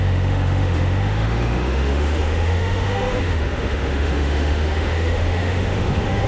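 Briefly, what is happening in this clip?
Honda CBR1000F motorcycle's inline-four engine pulling away under acceleration.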